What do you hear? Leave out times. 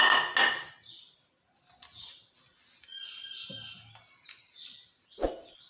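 Dry vermicelli pours from a steel bowl into a pan of boiling milk with a soft rustling hiss.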